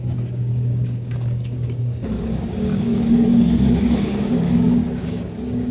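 A motor vehicle's engine heard from outside: a low hum that stops abruptly, then a swelling rumble that peaks and fades over a few seconds, like a vehicle pulling away or passing by. Faint clicks of eating lie under it.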